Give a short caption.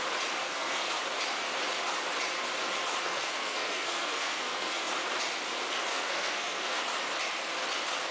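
Vertical form-fill-seal packaging machines running: a loud, steady mechanical clatter with a dense hiss and rapid fine clicking, without pauses.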